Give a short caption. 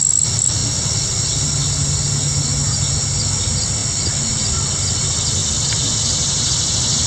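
Steady chorus of crickets and other insects, an unbroken high-pitched chirring.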